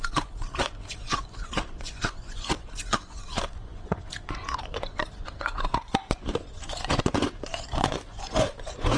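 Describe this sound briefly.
Clear ice cubes crunched and chewed close to a lapel microphone.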